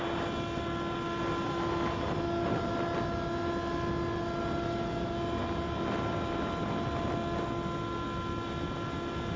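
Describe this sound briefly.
Volantex Ranger 757-3's 3715 outrunner brushless motor and 1060 propeller running steadily in climbing flight, heard from a camera on the plane: a steady motor whine over rushing wind.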